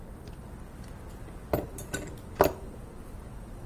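Three small, sharp metallic clicks, the last the loudest, as watchmaker's steel tools (screwdriver and tweezers) touch the ETA 2472 watch movement in its case.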